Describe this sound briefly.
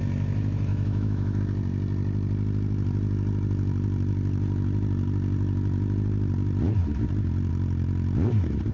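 Honda CBF1000's inline-four engine idling steadily through a Delkevic 350mm oval slip-on silencer with its baffle fitted.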